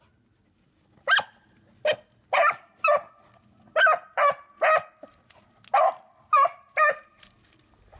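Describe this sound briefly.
A single beagle hound barking while it runs a trail: two lone barks.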